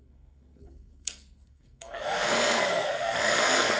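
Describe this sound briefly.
Wavytalk ionic hair dryer, fitted with a concentrator nozzle, blowing steadily as a rush of air with a faint steady whine.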